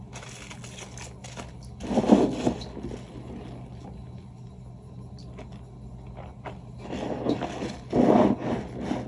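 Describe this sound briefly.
Dish-soap-loaded sponge being squeezed and worked, its lather crackling and squishing.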